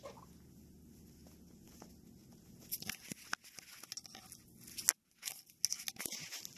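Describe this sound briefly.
Kittens' fur and paws rubbing and scratching against the 360° camera and its microphone, giving irregular bursts of close crackling and scraping.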